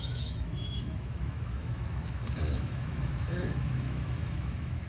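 Steady low rumble of background road traffic, with a faint voice briefly about halfway through.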